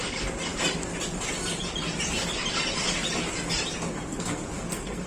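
Star finches giving many short, faint, high chirps, scattered irregularly.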